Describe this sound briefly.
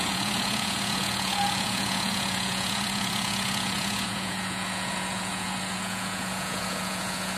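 Steady diesel engine noise from a Hitachi UH025 hydraulic excavator digging soil and loading it into a tractor's trailer, with the tractor's engine idling beside it.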